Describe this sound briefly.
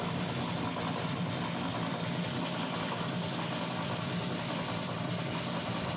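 Belt-driven coconut oil expeller machinery running: the mill's pulleys, flat belts and press make a loud, even mechanical din.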